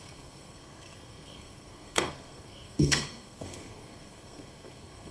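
A blade being worked under the edge of a glued-on plastic rear spoiler on a car tailgate: two sharp clicks about a second apart, the second heavier, with a few faint ticks around them.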